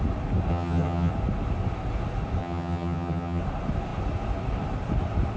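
Steady low rumble on a cruise ship's open deck, flickering unevenly: wind buffeting the microphone over the ship's machinery noise.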